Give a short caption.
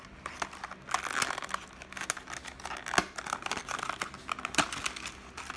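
Clear plastic blister pack being prised and torn off the cardboard backing card of a 1/64 diecast car.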